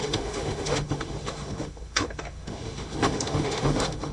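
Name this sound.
sewing machine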